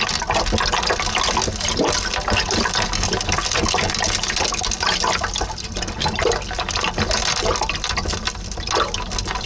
metal ring in creek (contact mic)
a metal ring in the creek recorded with a contact mic
AB, Canada